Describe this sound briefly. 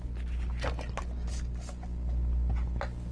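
An adhesive tape runner laying strips of tape on cardstock, with paper pieces handled on the desk: scattered light clicks and taps and a few short rasping strokes, faint over a steady low hum.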